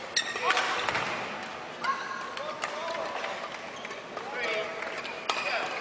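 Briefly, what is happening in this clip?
Reverberant indoor sports-hall sound of a badminton match: short raised voices and calls, with a few sharp knocks of shuttle or racket.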